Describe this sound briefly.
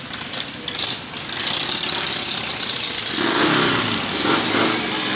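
Several motorcycle engines running at a slow parade pace.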